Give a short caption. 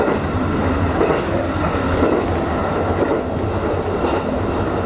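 HB-E300 series hybrid railcar of the Resort Asunaro train running steadily along the track, with a constant low hum under the running noise.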